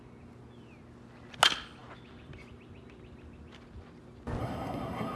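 A baseball bat hits a ball once about one and a half seconds in: a single sharp crack with a brief ring. Faint bird chirps come and go, and the steady outdoor background gets louder near the end.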